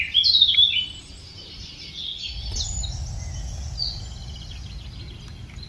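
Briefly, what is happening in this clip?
Songbirds singing.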